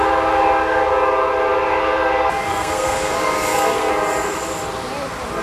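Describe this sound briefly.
CSX diesel locomotive's air horn sounding long, held blasts as it approaches a grade crossing.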